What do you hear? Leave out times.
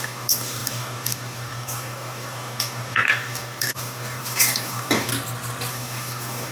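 Fork and spoon clicking and scraping against a plastic bowl and glass jar as mayonnaise is scooped in, over a steady low hum.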